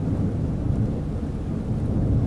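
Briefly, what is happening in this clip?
Thunder rumbling over steady rain.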